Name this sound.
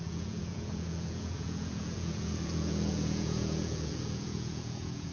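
vehicle engine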